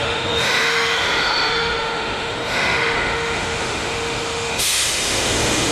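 Osaka Midosuji Line subway train standing at a platform with its doors open, giving a steady hum. Surges of hissing come and go, and a loud hiss starts suddenly about four and a half seconds in.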